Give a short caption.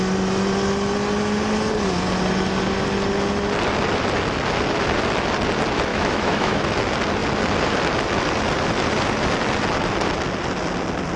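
F1600 open-wheel race car's four-cylinder engine at racing speed, heard onboard.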